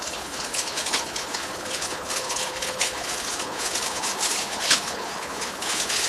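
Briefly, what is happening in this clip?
Clear plastic parts bags crinkling and rustling as they are handled and opened.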